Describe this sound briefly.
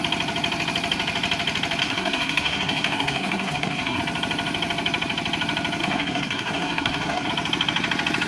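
Kubota RT120 single-cylinder diesel engine on a two-wheel walking tractor, running steadily under load with the tractor stuck in mud.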